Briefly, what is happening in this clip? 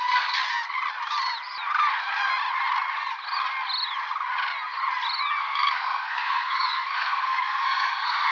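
A flock of common cranes (Grus grus) calling in flight: many trumpeting calls overlap in a continuous chorus.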